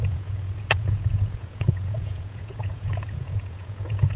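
Wind rumbling on the microphone of a small Pacer sailing dinghy under way, with water noise along the hull and a few sharp knocks from the boat, the clearest about a second in and another near two seconds.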